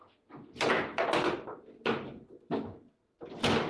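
Table football in play: sharp knocks and clacks of the ball being struck by the figures and the rods banging against the table, about six hard hits, with a quick run of three about a second in and a loud one near the end.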